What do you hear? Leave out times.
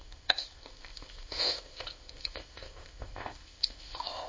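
Eating sounds of a saucy noodle-and-rice dish.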